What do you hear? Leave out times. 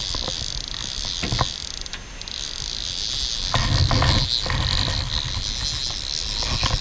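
Cicadas buzzing in a steady high-pitched chorus.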